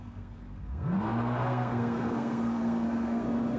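Kawasaki STX-15F jet ski engine being throttled up about a second in: the pitch rises quickly, then holds steady at speed with the rush of water.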